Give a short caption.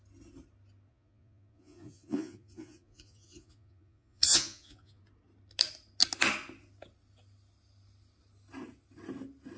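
An aluminium beer can is handled and turned on a table, with light rubbing, scraping and small knocks.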